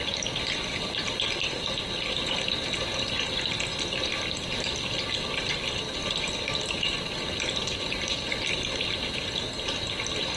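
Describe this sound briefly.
Water trickling steadily, with many small drips and splashes.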